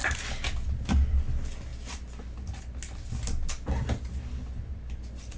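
Baseball trading cards being handled close to the microphone: scattered light clicks and rustles of card stock, with a soft thump about half a second in.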